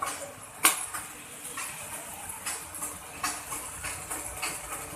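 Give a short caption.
Light rustling and small clicks of cut cloth pieces being handled and laid at a sewing machine.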